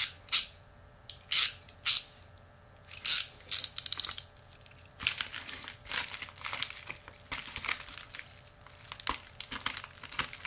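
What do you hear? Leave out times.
A silver bubble-lined foil packing bag being torn open and handled.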